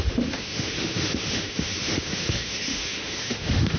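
A whiteboard being wiped clean by hand: irregular low rubbing with soft thumps and a few short knocks.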